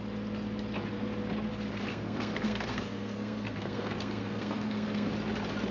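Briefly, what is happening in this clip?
Tracked excavator's diesel engine running steadily while its bucket tears into an old wooden house frame.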